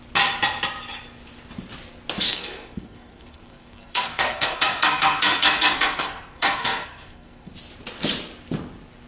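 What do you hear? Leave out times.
Steel brick trowel tapping on brick in several runs of quick, sharp metallic taps with short pauses between, as bricks are knocked into line against a level and a straightedge.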